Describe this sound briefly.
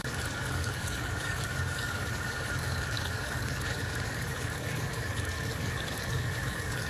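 Pinakbet simmering in a pan of shrimp-paste sauce: a steady watery hiss and sputter, with a faint steady high hum underneath.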